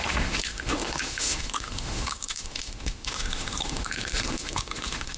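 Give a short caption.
Chewing gum being chewed right up against the microphone.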